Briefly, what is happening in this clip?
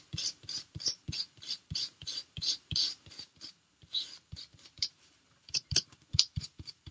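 Rubber adhesive-remover block rubbed back and forth over cardstock, lifting dried, gummy glue residue.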